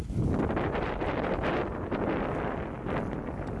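Wind buffeting the microphone outdoors, a gusty rushing noise with no clear engine tone above it.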